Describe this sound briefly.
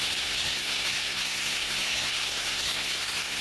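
Audience applauding, loud and steady.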